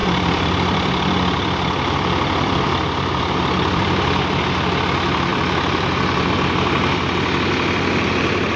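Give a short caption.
Swaraj 744 XT tractor's three-cylinder diesel engine running steadily with the tractor in neutral.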